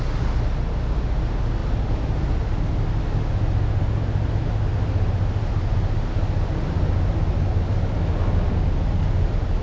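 Twin diesel engines of a Prestige 590S motor yacht running steadily at slow speed in gear, a low even drone, with wind noise on the microphone.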